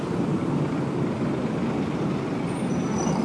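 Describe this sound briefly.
Heavy city street traffic: a steady rush of passing cars, buses and trucks.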